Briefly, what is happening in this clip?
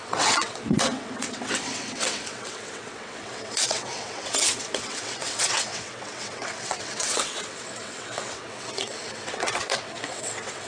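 A sealed trading-card hobby box being cut open and unpacked by hand.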